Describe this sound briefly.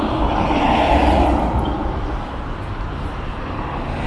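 Road traffic: vehicles passing.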